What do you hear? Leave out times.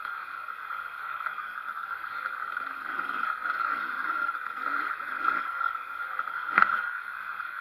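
Enduro motorcycle engine running as it is ridden along a rough woodland trail, heard from onboard, its level rising and falling with the throttle and terrain.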